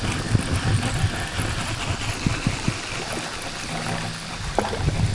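Flowing stream water as a steady rushing hiss, with scattered low knocks and thuds over it.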